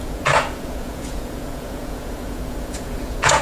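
Computer keyboard keys struck one at a time while a password is entered: a few soft taps at the start, then a louder keystroke just under half a second in and another near the end, with a couple of faint ones between.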